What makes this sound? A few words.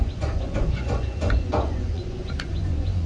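ticking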